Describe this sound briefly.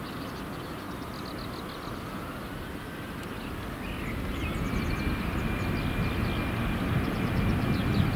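Airbus A320-family airliner's twin turbofan engines spooling up for the takeoff roll.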